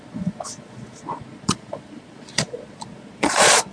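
Hands handling a sealed cardboard box of Strata baseball cards: a few light clicks and taps, then a short scratchy rustle about three and a half seconds in, ending in a sharp click.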